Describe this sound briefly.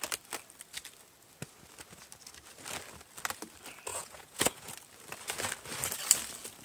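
Fatwood being pried and broken by hand off a weathered, decayed stump: irregular cracking, splintering and tearing of dry wood.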